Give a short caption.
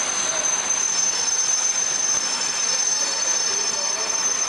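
Steam locomotive hissing loudly as it vents steam.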